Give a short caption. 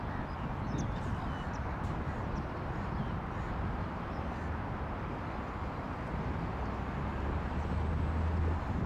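Outdoor ambience.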